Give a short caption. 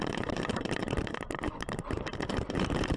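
Traxxas MAXX RC monster truck heard from its own on-board camera.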